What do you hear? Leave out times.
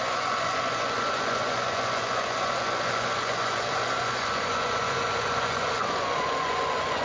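1979 Tomy Hit and Missiles toy running on its replacement motor, with a steady whirring noise and a high whine that rises slightly and later slides down.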